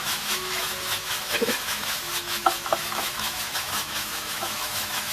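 A spatula scraping and stirring a dry, crumbly coconut-and-dried-shark mixture around a nonstick frying pan in quick repeated strokes, with a few sharper clicks of the spatula against the pan. This is the sautéing stage, stirring until the moisture is fully cooked off.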